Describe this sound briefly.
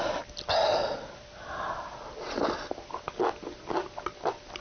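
Close-miked eating of chili-sauced enoki mushrooms: wet chewing and slurping clicks, broken by several harsh, breathy gasps and wheezes from the chili heat.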